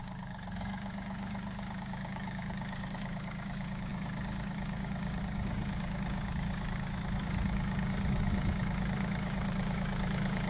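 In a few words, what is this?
tractor engine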